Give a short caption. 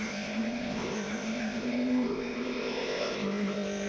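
Race pickup truck's engine heard from inside the cockpit at racing speed.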